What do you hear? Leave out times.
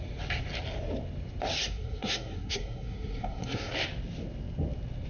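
Leather edge beveler shaving the corners off leather edges in short scrapes.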